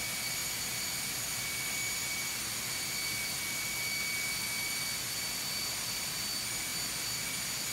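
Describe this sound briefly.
Steady engine-room noise from a ship's running six-cylinder two-stroke main diesel engine and its turbochargers: an even din with a constant high whine.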